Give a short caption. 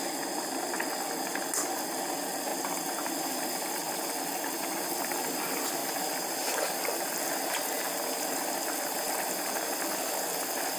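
Sesame-oil chicken gizzard broth simmering in an aluminium pan, a steady bubbling hiss, with scattered light clicks and knocks from utensils.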